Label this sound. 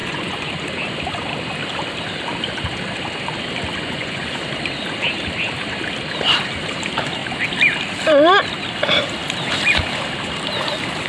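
ambient noise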